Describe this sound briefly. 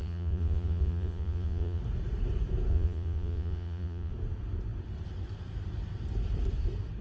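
A car driving along a road, heard from inside its cabin.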